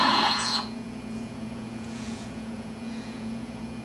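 Lightsaber power-down effect from a Hasbro Ultimate FX sound board played through the hilt's speaker: the blade's hum gives way to a hissing whoosh about a second long that dies away, leaving only faint room noise.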